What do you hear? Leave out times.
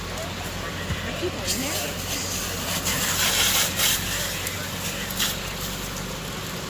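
Fire engines running with a steady low drone.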